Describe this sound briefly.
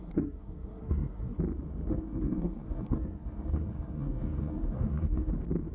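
Wind buffeting the GoPro's microphone on a road bike riding at about 30 km/h, a loud, uneven low rumble with no letup.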